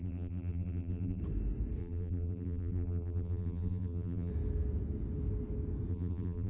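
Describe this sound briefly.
A steady low rumble runs throughout.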